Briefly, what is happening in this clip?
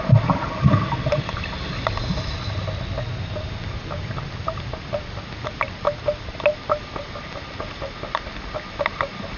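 Underwater sound: many irregular clicks and ticks over a faint pulsing hum.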